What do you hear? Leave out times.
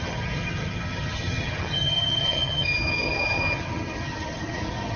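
Drone controller's low-battery warning.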